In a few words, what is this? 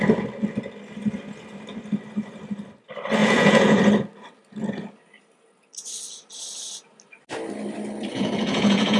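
wood lathe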